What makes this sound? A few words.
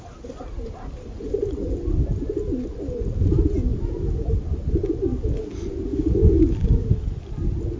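pigeon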